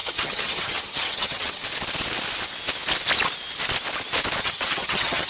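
Petrol chainsaw cutting into a wooden stump, a rough, uneven crackling noise that keeps running.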